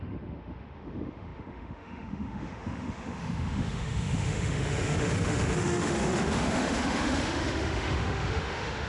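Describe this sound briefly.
Airliner's engines building steadily as the plane approaches and passes close by.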